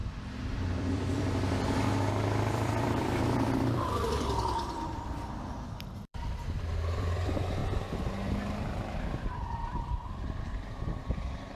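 Scania R580's 16.4-litre V8 diesel engine, pulling a tanker past at speed: it grows louder as the truck approaches, and its pitch slides down as it passes about three and a half to four and a half seconds in. After a short break the V8 is heard again, with wind buffeting the microphone.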